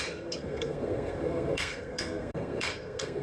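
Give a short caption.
Hand hammer striking the top die of a guillotine tool on an anvil, forging red-hot steel bar.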